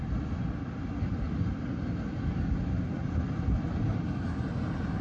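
Distant Maxxi Bimo combine harvester running steadily while cutting rice, heard as an even low rumble.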